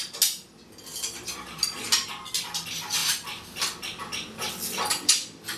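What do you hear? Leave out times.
Hard tiles clinking and clattering as they are picked up and stacked by hand, in irregular runs of sharp clacks throughout.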